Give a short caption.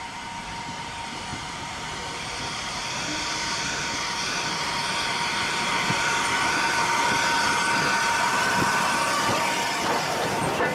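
Southern Railway U class 2-6-0 steam locomotive 31806 running in and passing close by.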